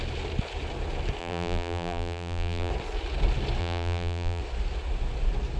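Car cabin noise while driving in heavy rain: a steady low rumble of the car and its tyres on the wet road, with the hiss of rain on the roof and windscreen.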